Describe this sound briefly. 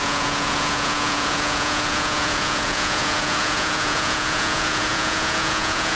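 E-flite Commander RC sport plane's electric motor and propeller at full power, heard very loud from a camera on the airframe with heavy wind rush.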